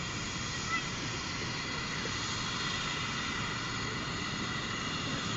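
Miniature steam locomotive approaching slowly with its train, a faint, steady running sound.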